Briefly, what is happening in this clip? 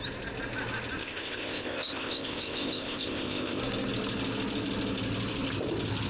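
A car engine idling steadily.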